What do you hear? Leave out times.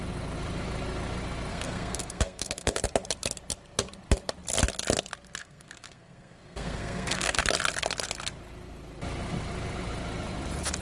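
A car tyre rolling slowly over objects on brick paving, crushing and cracking them: tin toy-car boxes, tinsel garland and small hollow white objects. Sudden loud cracks and crunches come in clusters several times, between stretches of low tyre and engine rumble.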